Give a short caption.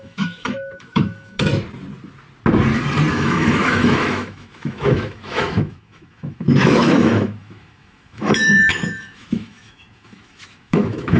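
Steel workshop parts being handled and fitted together on a wooden bench: scattered clinks and knocks of square steel tubing against the shock absorber bodies, some leaving a short metallic ring.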